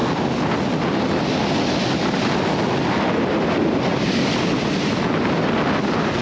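Strong wind blowing across the microphone as a loud, steady rush, with surf on the shingle beach under it.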